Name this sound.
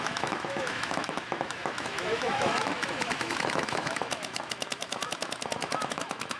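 paintball marker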